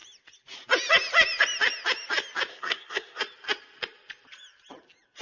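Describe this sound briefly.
Bouts of laughter in quick rapid pulses, three or four runs broken by short pauses.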